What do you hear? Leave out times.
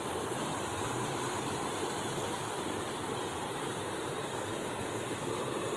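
Steady rushing noise with no distinct events.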